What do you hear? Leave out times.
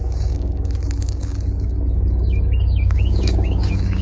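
Footsteps and rustling through brush and leaf litter.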